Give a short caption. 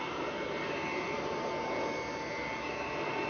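A 1941 Kirby Model 4C upright vacuum cleaner runs steadily while it is pushed back and forth over carpet. Its motor gives a constant high whine over the rush of air, and the level swells and falls slightly with the strokes.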